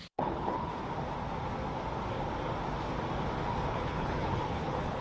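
Steady street background noise, a constant traffic rumble and hiss, rising in abruptly just after a brief burst near the start.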